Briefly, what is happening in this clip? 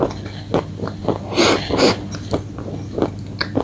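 Close-up crunching as a thin, crisp piece of food is bitten and chewed.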